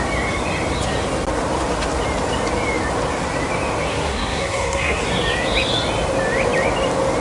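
Small songbirds chirping and twittering faintly, with a cluster of quick rising chirps about four and a half to six and a half seconds in, over a steady background hiss and a faint steady hum.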